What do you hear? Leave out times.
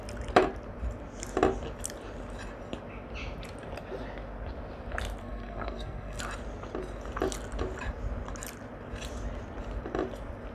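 A person eating and chewing food close to the microphone, with many small wet clicks and a few sharper clicks over a steady low hum.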